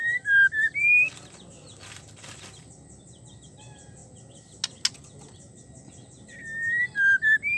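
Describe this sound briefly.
White-rumped shama giving clusters of short whistled 'wik' call notes that swoop up and down, with a few sharp clicks between the clusters. The uploader offers these as the call of a female in breeding condition calling to males.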